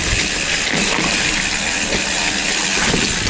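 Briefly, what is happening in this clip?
Mountain bike rolling fast down a dirt singletrack: tyres running over dry leaf litter and roots, with the bike rattling and clicking and several sharp knocks from bumps along the way.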